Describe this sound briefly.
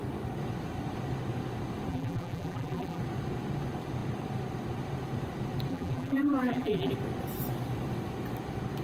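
Steady room hum with a faint even hiss.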